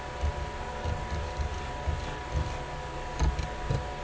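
Two sharp clicks of computer keys, pressed to switch between open windows, over quiet room noise with a steady electrical hum.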